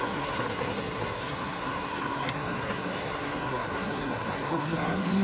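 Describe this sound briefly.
Solar FF Lite dual-motor electric scooter riding at speed: a steady motor whine over wind rush and road noise.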